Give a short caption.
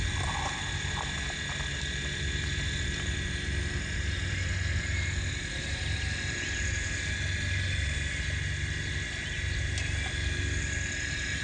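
Radio-controlled scale Cat excavator working its boom and bucket: a steady motor whine over a wavering low hum, with a few short clicks.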